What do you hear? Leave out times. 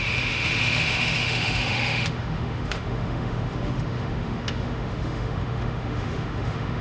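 Cordless electric ratchet with a universal-joint attachment whirring in three short runs, backing out the 10 mm bolts of the lower oil pan. A few sharp metallic clicks and knocks fall between the runs, over a steady low hum.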